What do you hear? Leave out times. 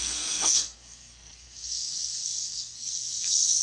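Steady high hiss of dental cleaning equipment working in the mouth, the suction drawing out the rinse water.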